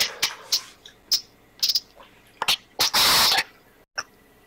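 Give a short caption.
A man coughing and forcing out breath in a rapid, irregular run of short, sharp bursts close to the microphone, loud enough to clip.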